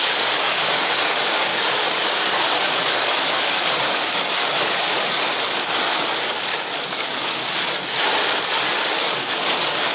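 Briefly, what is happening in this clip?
Heavy rain beating on a car's roof and windscreen, heard from inside the cabin while driving: a steady, dense hiss.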